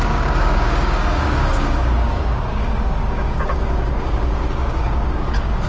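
Universal 650 tractor's four-cylinder diesel engine running steadily, a loud low drone.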